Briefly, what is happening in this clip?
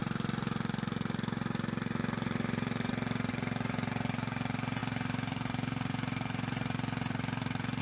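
Small petrol-engine water pump running steadily at one speed, pumping water out through a plastic discharge pipe.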